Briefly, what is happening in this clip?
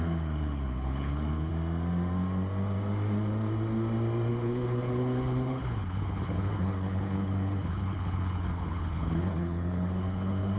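2013 Yamaha R6's inline-four engine pulling the bike along at low speed, its pitch climbing steadily several times as it accelerates, each climb ending in a sudden drop.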